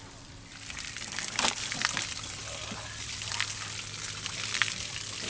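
Water running from an outdoor shower and splashing onto the wet ground below it, starting about half a second in, with a few sharp clicks and splats as fish are rinsed under it.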